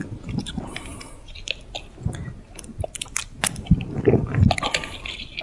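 Small clicks and soft low thumps picked up close to a clip-on lapel microphone as the wearer moves, the loudest thumps coming about four to four and a half seconds in.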